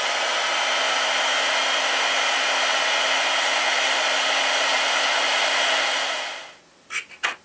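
Heat gun blowing hot air, a steady rush of air over a low hum, which winds down about six and a half seconds in. Two light clicks follow just after.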